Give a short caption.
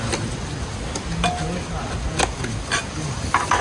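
Fat sizzling in a frying pan on a portable gas stove, with a utensil scraping and clicking against the pan. A few sharp knocks stand out.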